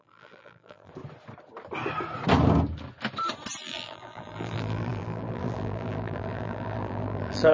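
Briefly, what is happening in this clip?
Knocks and rustling in a truck cab as the driver gets into the seat.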